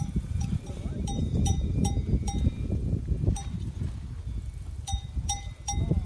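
Cowbell on a grazing cow's collar clanging irregularly as the cow moves, in quick clusters of strikes, most of them in the first few seconds and again near the end. A steady low rumble runs underneath.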